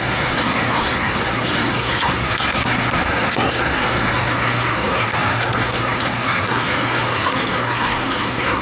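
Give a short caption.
Singapura kitten clawing and batting at a sisal-rope scratching post: scattered light taps and scratches.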